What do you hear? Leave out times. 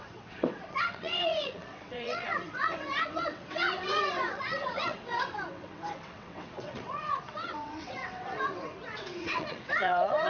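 Young children's voices at play: shouts, squeals and chatter, several overlapping at once.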